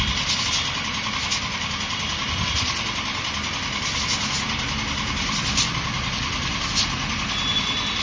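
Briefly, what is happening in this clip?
Steady rumble of road traffic and engines running.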